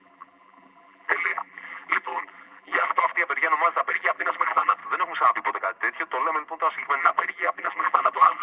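Speech only: a man talking in Greek over a telephone line carried on a radio broadcast. It begins after a pause of about a second and a half, with a few words and then steady talk.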